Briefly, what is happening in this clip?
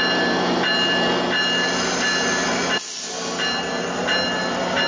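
An EMD F59PHI diesel locomotive running loudly at a standstill beside the platform, with a hiss of air.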